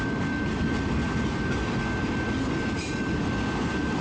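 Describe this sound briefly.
Freight train of autorack cars rolling past: a steady, loud rumble of steel wheels on rail with a constant high-pitched tone running through it.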